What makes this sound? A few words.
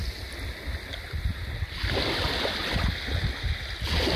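ocean waves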